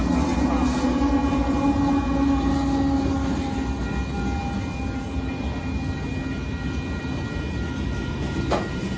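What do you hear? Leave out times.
Union Pacific freight train passing close by.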